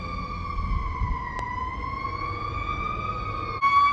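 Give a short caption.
Emergency vehicle siren wailing.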